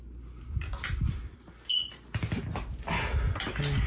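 Metal parts clinking and rattling as a car's short-shifter assembly is handled, with one sharp metallic ping that rings briefly about two seconds in.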